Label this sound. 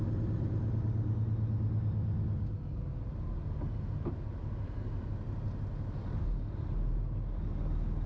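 truck engine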